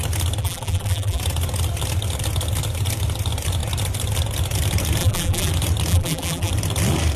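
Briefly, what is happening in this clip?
Drag race car engines running loudly at the starting line: a steady deep rumble with a few brief drops in level.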